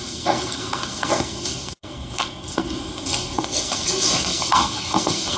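Irregular clicks and light knocks of a DeWalt drill's plastic housing as the cover half is handled and fitted back on, with one sharper click about four and a half seconds in.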